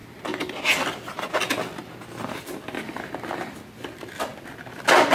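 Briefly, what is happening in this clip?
Cardboard packaging rubbing and scraping as a white inner box is slid out of its printed sleeve.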